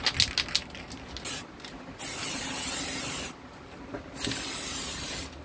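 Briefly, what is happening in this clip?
Aerosol can of enamel primer.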